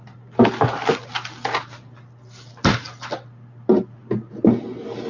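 Handling noises of a person moving about close to the microphone against a large inflatable vinyl horse toy: a string of uneven knocks and bumps with rustling, over a steady low hum.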